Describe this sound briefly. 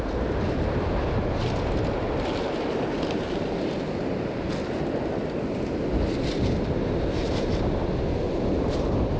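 Surf washing up the beach and wind buffeting the microphone in a steady low rush, with short crinkles of a plastic zip-top bag being opened and handled.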